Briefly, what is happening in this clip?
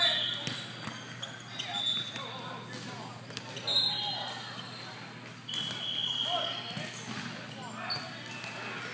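Indoor volleyball play.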